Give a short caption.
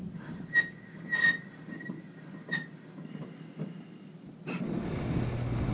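Table saw's blade being tilted to a bevel angle: a few sharp metallic clicks and taps, some ringing briefly.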